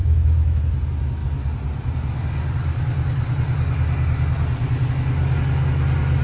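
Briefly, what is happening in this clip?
GM Performance crate 350 small-block V8 idling steadily with a low, even drone.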